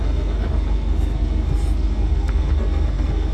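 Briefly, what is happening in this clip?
Coin scraping the scratch-off coating of a lottery ticket in short strokes, over a steady low rumble.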